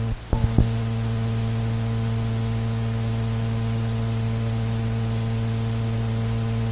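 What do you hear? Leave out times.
Steady electrical mains hum on an old reel-to-reel tape recording.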